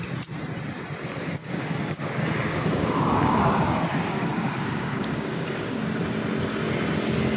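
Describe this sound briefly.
Road traffic: vehicle engines running past.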